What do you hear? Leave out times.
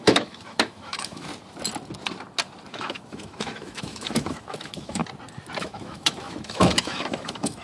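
Irregular sharp clicks and knocks with some metal jingling, from handling at an open car door and a dog's leash; a few of the knocks are loud.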